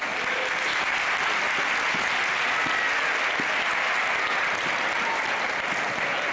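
Audience applauding: dense clapping that breaks out at the start, holds steady and eases off a little near the end.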